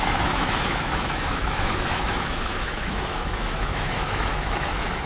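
Empty wire shopping trolley rolled across a car park deck: a steady, hissing rattle of its wheels and wire cage that cuts off suddenly near the end as the trolley stops.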